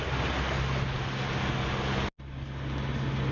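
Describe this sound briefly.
A sailing yacht's engine running at a steady cruising speed under motor, a low even drone.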